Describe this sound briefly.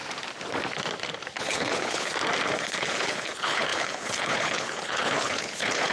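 A large sheet of 6 mil polyethylene plastic rustling and crinkling as it is pulled and spread out, in repeated surges of crackly noise.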